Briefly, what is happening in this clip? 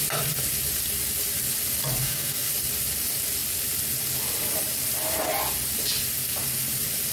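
Chopped prawns and kimchi sizzling in a nonstick frying pan over a gas flame.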